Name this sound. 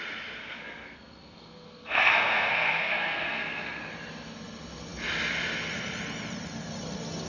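breathing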